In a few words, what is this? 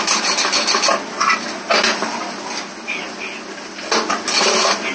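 sewing machine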